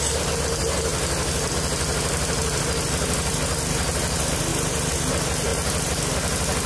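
MTD Yard Machines 21-inch push mower's engine catching a fraction of half a second in and then running at a steady speed.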